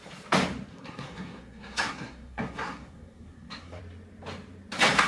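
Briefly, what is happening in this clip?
PEX underfloor-heating pipe being unrolled from its coil and pressed down onto foil-faced insulation.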